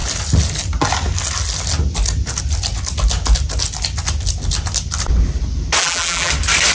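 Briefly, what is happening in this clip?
Hands kneading raw minced-meat köfte mixture in a plastic bowl: irregular wet squishing and patting.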